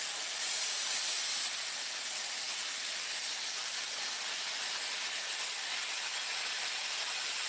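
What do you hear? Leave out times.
Plasma cutter torch cutting, its arc and air jet making a loud, steady hiss.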